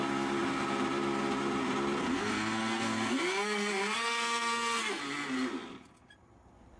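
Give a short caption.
Small R/C model airplane engine running at high, steady speed.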